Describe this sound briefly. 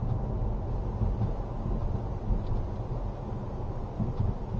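Car cabin noise picked up by a windscreen dashcam while driving: a steady low rumble of engine and tyres on the road, with a few brief louder bumps and faint clicks.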